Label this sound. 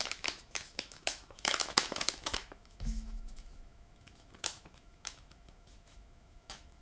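paper packet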